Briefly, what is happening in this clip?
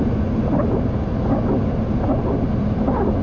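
Steady airflow and engine noise inside an airliner cockpit on final approach, with a steady low hum, windscreen wipers running, and many small irregular ticks of rain striking the windscreen.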